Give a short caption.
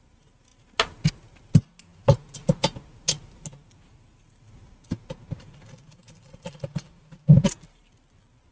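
Scattered sharp clicks and knocks of a metal hard-drive tray and its mounting screws being handled and fastened, in irregular clusters with silent pauses between.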